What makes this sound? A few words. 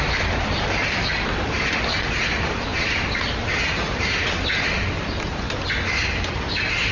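bird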